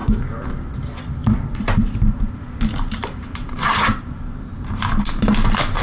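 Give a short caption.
2023-24 Upper Deck Artifacts hockey card pack wrappers being torn open and crinkled, with cards handled in between: irregular rustles and crackles.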